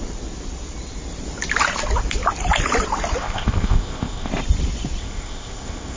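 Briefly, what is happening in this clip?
Brief splashing and dribbling of river water around a floating inflatable toy.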